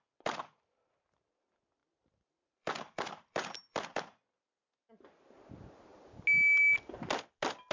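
Vepr-12 12-gauge semi-automatic shotgun firing in quick strings: two shots, then four, then four more near the end, each a sharp crack. Between the strings there is a soft rustle of handling and a short beep.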